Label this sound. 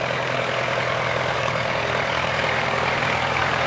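tractor engine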